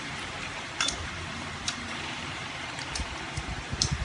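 Steady room hum with a few light, sharp clicks of chopsticks against bowls and plates while people eat, about one, two and three seconds in.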